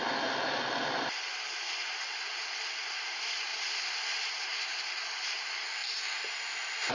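Heat gun running, a steady hiss of blown hot air aimed at a coil of enamelled copper wire to soften it and burn off the insulation. Its deeper part drops away about a second in, and it cuts off just before the end.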